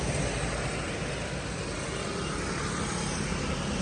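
Steady low rumble of road traffic passing nearby, with engine hum from passing vehicles.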